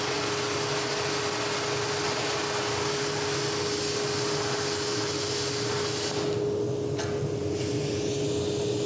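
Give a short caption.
BestArc BTC500XP plasma cutter cutting quarter-inch steel plate: a steady hiss of the arc and air with a constant hum.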